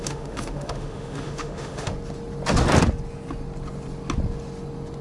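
Light clicks and knocks of a deep fryer's stainless-steel control housing being handled and fitted back together by hand, with one louder scrape lasting about half a second near the middle.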